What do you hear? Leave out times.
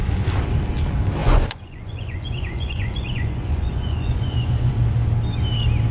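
Small songbird chirping a run of quick, falling chirps.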